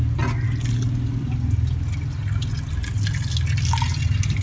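Hot water poured from a kettle onto rice in a large steel pot, with a steady low hum underneath.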